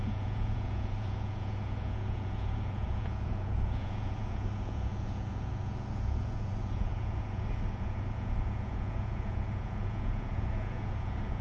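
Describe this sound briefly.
Passenger train running, heard from inside the coach: a steady low rumble of the wheels on the track.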